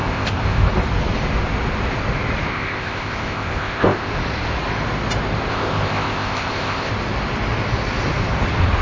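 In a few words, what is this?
aircraft engine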